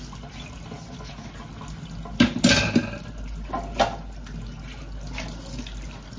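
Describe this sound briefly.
Kitchen faucet running into a stainless steel sink while dishes are hand-washed in hot water.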